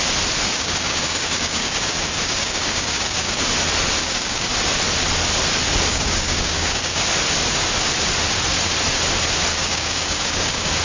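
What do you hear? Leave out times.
Steady rush of airflow over an externally mounted microphone in cruise flight, with the low drone of a single-engine light aircraft's piston engine and propeller underneath.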